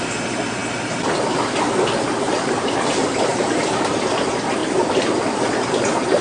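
Aquarium water running and splashing steadily, the sound of tank filtration, growing louder about a second in.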